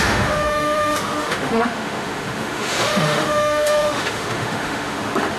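Kyocera 5551ci copier's automatic document feeder drawing originals through for scanning. There is a rush of paper just after the start, a steady motor whine twice about three seconds apart, and a sharp click near the end.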